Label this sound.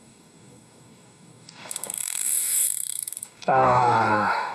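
fishing reel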